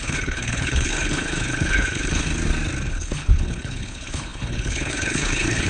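Pit bike engine running under way, revving up and easing off as it rides through slush, with one sharp thump about three and a half seconds in.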